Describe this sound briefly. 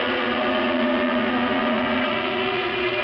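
Paramotor engine and propeller running at high power.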